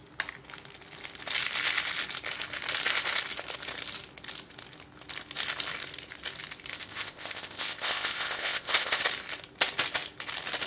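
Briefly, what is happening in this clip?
Cardboard sweet box being opened by hand.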